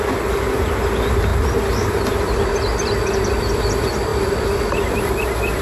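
Honey bees humming steadily around an open, inspected hive: a continuous mid-pitched drone of many wings.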